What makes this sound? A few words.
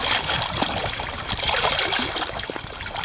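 waves on rocks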